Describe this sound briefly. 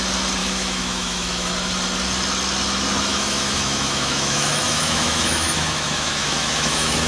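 Cat D6R bulldozer's diesel engine running at idle.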